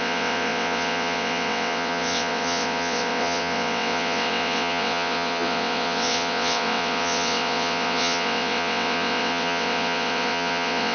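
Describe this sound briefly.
A steady machine hum with several held tones runs throughout. Light clicks and scrapes of small plastic parts being handled on cardboard are scattered through it.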